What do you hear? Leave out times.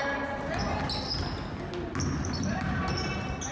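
A basketball bouncing on the hardwood floor of a large gym during live play, with players and spectators calling out throughout.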